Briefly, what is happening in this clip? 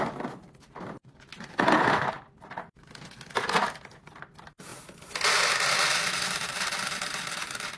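Hands restocking a refrigerator drawer: wrapped snacks and cans clack and rattle into clear plastic bins, with plastic packaging crinkling.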